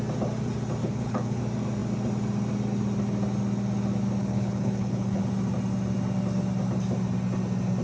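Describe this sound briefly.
GE Profile UltraFast combo washer-dryer spinning: a steady motor hum whose pitch slowly falls, with scattered sharp knocks throughout. The knocking comes at high spin, and the owner is unsure whether it is normal.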